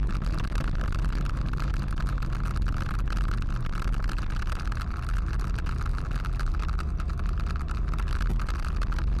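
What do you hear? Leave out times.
Honda XRV750 Africa Twin's V-twin engine running steadily at riding speed, under loud wind buffeting on the bike-mounted camera's microphone.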